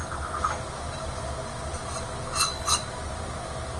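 Babington oil burner running with a steady low rumble of flame and atomising air. About two and a half seconds in come two light metallic clinks as the perforated metal flame tube is handled against the burner fitting.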